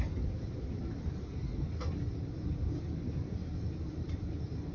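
Steady low rumble of a bus's engine and tyres heard from inside the cabin while it drives, with a faint tick about two seconds in.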